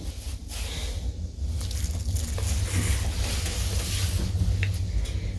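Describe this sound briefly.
Sema traction elevator car travelling: a steady low rumble from the ride.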